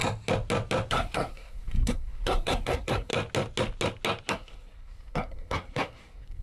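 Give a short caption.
Hammer driving nails into a timber post.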